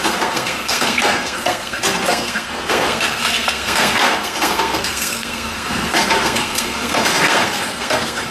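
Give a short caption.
Metal drawer-handle parts being worked at a factory bench machine.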